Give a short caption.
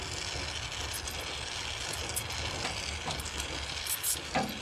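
Gas welding torch (oxy-acetylene) flame hissing steadily while it melts and welds sheet steel, with occasional sharp clicks.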